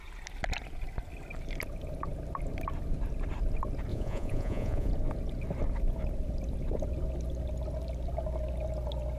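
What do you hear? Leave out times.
Aquarium heard from a camera under the water: a steady low hum and watery noise with a wavering mid-pitched tone.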